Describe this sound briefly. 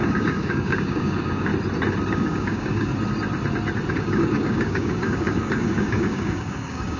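Caterpillar D5R2 XL bulldozer diesel engines running steadily as the dozers work dirt.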